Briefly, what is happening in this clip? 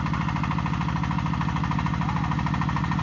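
Single-cylinder diesel engine of a 12–22 hp walking tractor running steadily under load with a rapid, even chug, driving its rotary tiller through the soil.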